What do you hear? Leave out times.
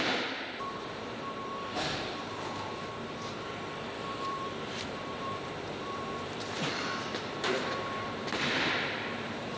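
Several heavy thuds of sandbags landing on a concrete floor, spread out over the stretch. They sit over a steady rushing background noise with a faint held tone.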